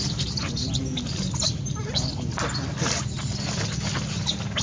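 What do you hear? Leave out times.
Baby macaque squealing.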